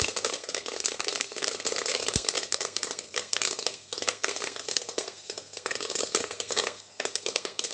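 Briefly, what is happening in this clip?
Corn popping in a popcorn machine's stirred kettle as a dense crackle of many pops.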